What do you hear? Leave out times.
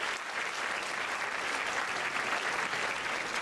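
A large audience applauding, dense steady clapping that carries on unbroken.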